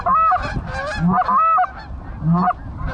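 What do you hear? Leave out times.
A flock of geese honking continuously overhead, many overlapping calls.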